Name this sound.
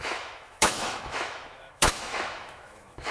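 pistol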